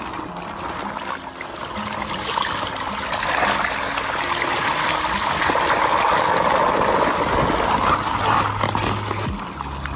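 Water pouring and splashing in a steady rush that builds to its loudest about six to eight seconds in, with a few sharp knocks near the end.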